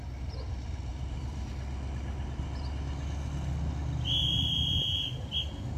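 Diesel locomotive engine running as it hauls a train of tank wagons closer, its low rumble growing louder. About two-thirds of the way in, a high steady tone sounds for about a second, then once more briefly.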